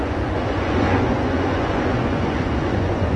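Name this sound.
jet airliner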